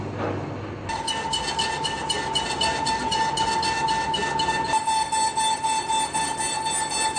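Lathe boring the inside of a spinning truck wheel hub. About half a second in, the cutting tool starts a steady high-pitched squeal that pulses about five times a second. Before that the lathe runs with only a low hum.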